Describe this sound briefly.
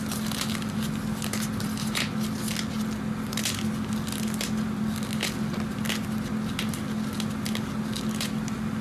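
Hard blocks of gym chalk crushed and crumbled by hand, a steady run of dry crackles and snaps as chunks break apart, over a steady low hum.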